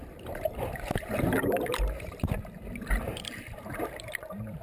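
River water churning and gurgling around an action camera held underwater, muffled, with a few sharp knocks and low thumps.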